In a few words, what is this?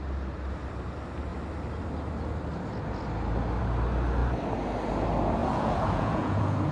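traffic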